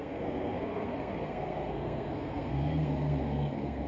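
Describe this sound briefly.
A car drives past on the road.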